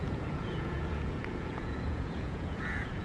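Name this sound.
ambience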